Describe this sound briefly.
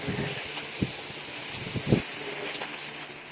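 Strip of tire rubber being fed through a small bench strip machine.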